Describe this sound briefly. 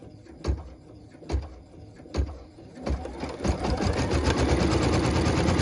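Embroidery machine stitching a cut line through layered quilt fabric in the hoop.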